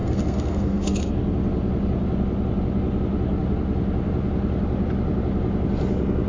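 Fishing boat's engine running steadily as a low drone, with a couple of brief clicks about a second in.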